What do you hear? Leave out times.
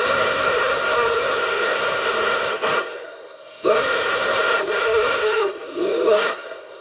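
Steam hissing with a low steady hum.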